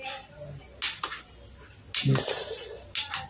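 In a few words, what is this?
remote control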